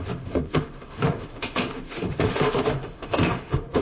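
A fabricated battery tray being lowered and fitted down into an electric trike's frame: a run of irregular knocks, clunks and scrapes.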